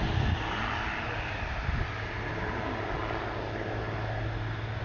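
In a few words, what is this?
propeller airplane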